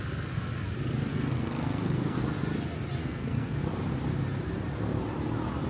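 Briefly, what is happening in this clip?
City street traffic: a steady engine rumble.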